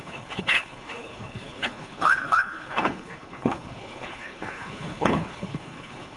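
Steady outdoor street noise with a few sharp knocks and clicks scattered through it, and two short rising squeaks about two seconds in.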